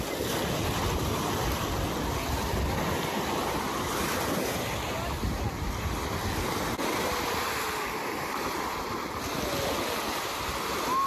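Small waves breaking and washing up a sandy shore, with wind buffeting the microphone. A brief high cry rises and falls about ten and a half seconds in.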